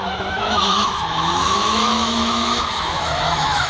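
A drift car's engine at high revs, its pitch falling and climbing again several times with the throttle, over the steady hiss of the tyres skidding sideways.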